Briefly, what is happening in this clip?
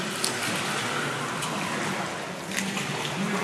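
Water splashing from a swimmer's front-crawl arm strokes and kicks, over the steady hiss of an indoor pool, with a few sharper splashes.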